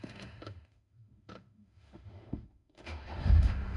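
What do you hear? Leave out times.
Mercedes W124 250D turbo's five-cylinder turbodiesel being started: a few clicks and knocks.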